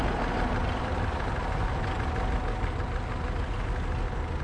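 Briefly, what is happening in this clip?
Massey Ferguson 135's 2.5-litre three-cylinder Perkins diesel engine running steadily.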